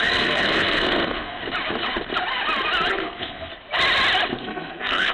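Onboard sound of a Traxxas Slash electric RC short-course truck driving on a dirt track. The motor and drivetrain whine wavers up and down in pitch with the throttle over steady clatter, with two short bursts of hiss about three and a half and four and a half seconds in.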